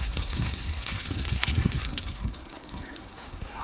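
Road bicycle riding past on a road, with wind rumbling on the microphone and scattered light clicks.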